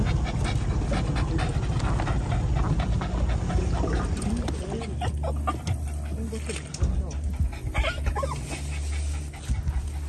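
Boston terrier panting quickly for the first few seconds, over a low steady hum.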